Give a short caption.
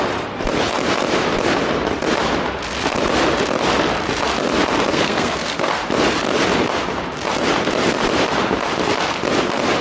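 Aerial fireworks display: a rapid, almost unbroken barrage of shell bursts and crackling, with a few short lulls.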